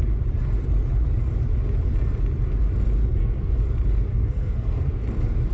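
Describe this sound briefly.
Wind buffeting the microphone of a camera riding on a moving bicycle: a steady low rumble with no break.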